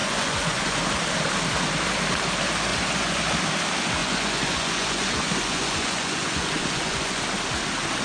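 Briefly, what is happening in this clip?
Small brook waterfall cascading over rocks: a steady rushing of water.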